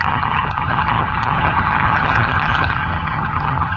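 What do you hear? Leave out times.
Hurricane wind and rain buffeting a GoPro Hero 7's microphone: a steady rushing that swells and dips in gusts, with a crackle of raindrops hitting the camera.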